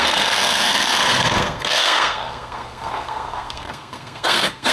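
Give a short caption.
Cordless DeWalt reciprocating saw with a hacksaw blade cutting through a Humminbird Mega 360 transducer shaft, in sped-up footage.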